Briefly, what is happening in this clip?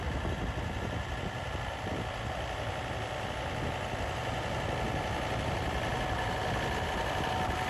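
Tractor engines working under load while pulling ploughs. A Massey-Harris 30 runs with a low, pulsing beat.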